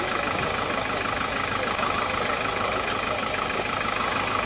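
A steady engine running at idle, a constant hum under the outdoor background.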